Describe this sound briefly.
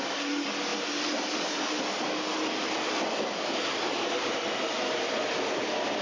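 Meitetsu 1030 series electric train pulling into the platform: a steady rush of wheels and running gear.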